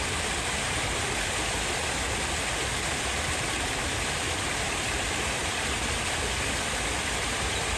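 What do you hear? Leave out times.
Steady, even rushing outdoor noise with no distinct events, the kind of hiss given by flowing water or wind.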